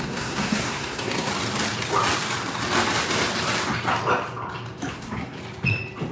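A dog whimpering a few times, with a short high whine about five and a half seconds in, over a steady hiss.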